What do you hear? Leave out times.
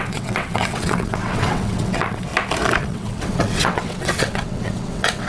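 Steel Detroit-style pizza pans, a metal peel and a spatula clattering, knocking and scraping at irregular intervals over a steady low machine hum.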